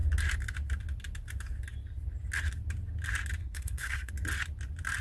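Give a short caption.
A knight chess-piece twisty puzzle, a 2x2 mechanism in cast polyurethane resin, being turned by hand through a solve: a continuous stream of irregular soft clicks and clacks as its layers turn.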